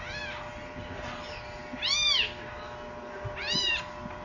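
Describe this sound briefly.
Very young kittens mewing while they wrestle.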